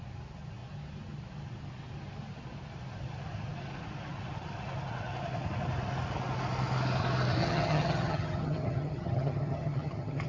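A motor vehicle's engine running with a steady low hum, swelling louder to a peak about two-thirds of the way through as it passes, then easing off.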